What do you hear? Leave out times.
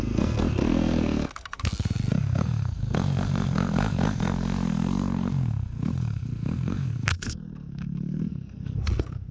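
Dirt bike engine ridden hard, its pitch repeatedly climbing and dropping with throttle and gear changes.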